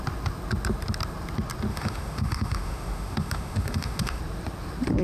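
Keys being pressed in an irregular run of short clicks as a calculation is keyed in.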